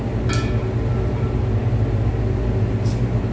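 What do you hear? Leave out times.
Steady low machine hum in the garage, with a few sharp metallic clinks of wrenches working the nut of a threaded-rod harmonic damper installer on an LS engine.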